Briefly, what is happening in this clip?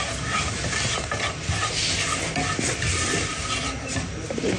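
Crushed cumin and dry coriander seeds sizzling in a little hot oil in a pan while a spoon stirs them, with a few sharp knocks and scrapes of the spoon against the pan.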